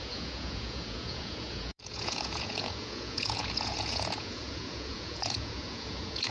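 Water poured from a glass jug into a well of flour in a bowl, starting about two seconds in, with two short sharp clicks near the end.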